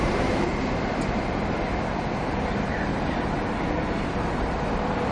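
Electric train noise at a railway station platform: a steady low rumble with a faint electrical hum.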